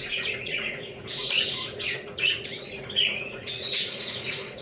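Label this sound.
birds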